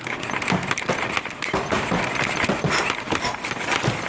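Irregular clicks and knocks, about three to four a second, from boxed scooter parts and their packaging being handled and bumped on the shelves.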